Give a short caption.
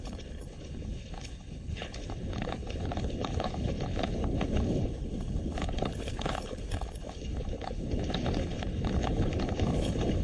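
Mountain bike rolling down a rocky dirt trail, its tyres crunching over gravel and stones under a steady low rumble. The bike rattles and knocks sharply over bumps, with a thin high squeal a few times.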